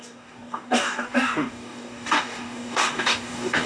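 A steady low hum with faint background voices and a few short, sharp sounds. The loudest come about two and three seconds in.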